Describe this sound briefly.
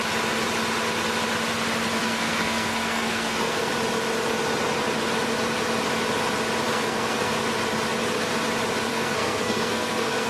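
Onan 125 kW diesel generator set running steadily at constant speed: an even engine drone with several held hum tones.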